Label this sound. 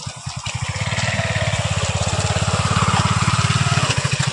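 motorcycle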